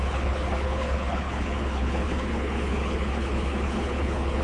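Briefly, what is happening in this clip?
Diesel engines of heavy earthmoving machines running, a loud deep rumble, with the engine pitch rising and falling at times.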